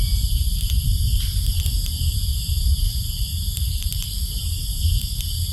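Steady chorus of insects at several high pitches, over a constant low rumble.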